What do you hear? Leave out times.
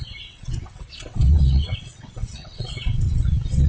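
Riverside outdoor ambience: faint bird chirps with a few low rumbling thuds.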